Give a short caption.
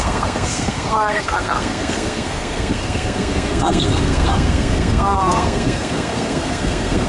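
Mazda Bongo van's engine and road rumble heard from inside the cab as it drives slowly, swelling now and then, with brief low snatches of voices.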